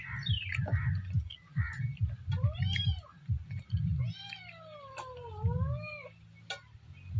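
A cat meowing twice: a short call about two seconds in and a longer, wavering one about four seconds in. Underneath are close-up chewing sounds and light clicks of fingers on a steel plate.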